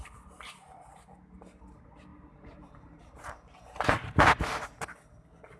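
Footsteps on a road, with light clicks and rustles from a handheld phone, and a loud noisy burst lasting about a second, about three and a half seconds in.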